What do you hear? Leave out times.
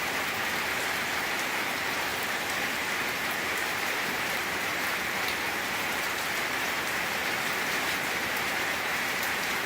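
Steady rain falling on a grassy yard, an even hiss without breaks.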